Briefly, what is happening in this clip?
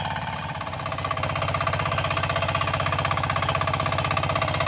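Small engine of a walk-behind power tiller/weeder running steadily under load while its rotary tines churn the soil.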